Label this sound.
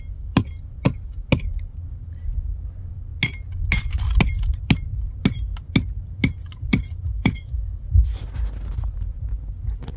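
hammer on concrete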